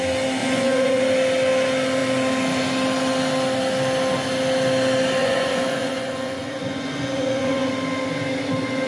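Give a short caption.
CNC router spindle carving wood: a steady high whine over a hiss.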